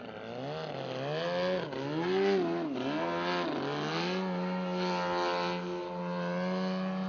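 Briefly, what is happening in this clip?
Engine of a large radio-controlled aerobatic plane in flight. Its pitch swings up and down several times through aerobatic manoeuvres.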